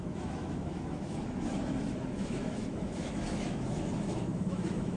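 Knife chopping a red onion on a chopping board, a run of quick, irregular knocks, over a steady low rumble.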